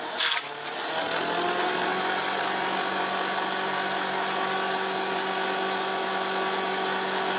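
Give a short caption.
Small electric motor from a Shimizu water pump spinning up a homemade four-blade forage chopper through a V-belt.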